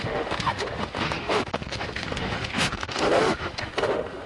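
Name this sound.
wind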